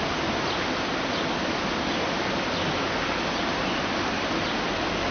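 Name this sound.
ambient noise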